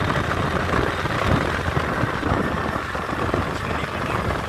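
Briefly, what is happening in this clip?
Motorcycle running steadily while being ridden, with wind rushing over the microphone.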